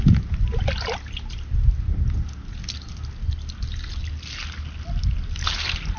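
Water trickling and dripping in short spells, several times over, as a dog is rinsed during a bath.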